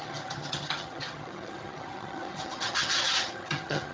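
A fluted plastic cookie cutter and cookie dough being handled on a countertop: soft rubbing and scraping with light clicks, a louder rasping rub about three seconds in, and a sharp tap just before the end. A faint steady hum runs underneath.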